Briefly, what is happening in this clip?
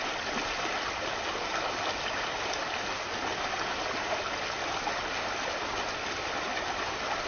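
Shallow mountain stream flowing fast over and between boulders.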